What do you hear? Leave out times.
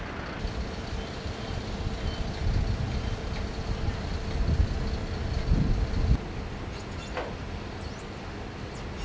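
A fuel truck's engine and pump run steadily while an airliner is being refuelled.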